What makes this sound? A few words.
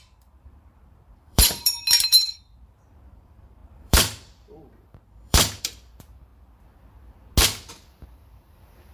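airsoft pistol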